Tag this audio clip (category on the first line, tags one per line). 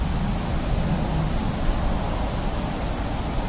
Soundscapes > Nature
natural-soundscape
raspberry-pi
field-recording
data-to-sound
sound-installation
Dendrophone
artistic-intervention
modified-soundscape
nature
soundscape
weather-data
phenological-recording
alice-holt-forest